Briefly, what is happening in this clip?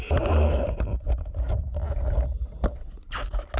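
Underwater sound around a spearfishing diver.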